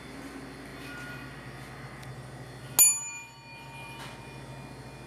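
One sharp metallic ring about two and a half seconds in, struck once and dying away over about a second, over the steady hum of kitchen ventilation.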